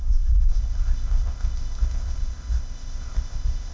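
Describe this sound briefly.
Low, uneven rumble of microphone background noise with no speech, under faint steady high electrical tones.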